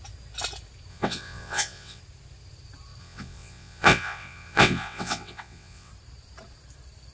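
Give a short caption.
Hand tool striking the timbers of a wooden house frame.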